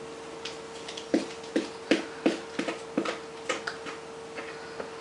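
Wooden spoon knocking and scraping against a plastic mixing bowl as thick cake batter is pushed out into a tin: a run of about seven light taps, two or three a second, in the middle, over a faint steady hum.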